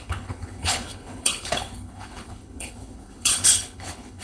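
Scattered clinks and knocks against a cooking pot, with rustling as a banana leaf is laid and pressed down over cooked coconut rice in it.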